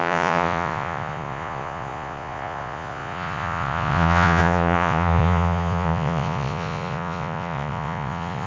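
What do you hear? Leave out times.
Traffic passing on a highway.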